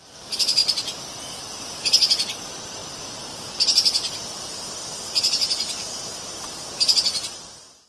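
Treeshrew (Tupaia) calling: five short, rapid, high-pitched trills about a second and a half apart, over a steady background hiss.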